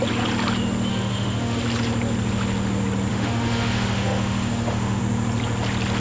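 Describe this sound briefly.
A ship's engine running at a steady pace: a loud, unbroken low drone with a fast, even throb.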